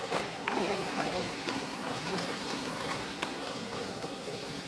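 Ford Escort Mk1 race car rolling past at low speed, its engine running at low revs with irregular sharp pops. Another car's engine note comes in near the end.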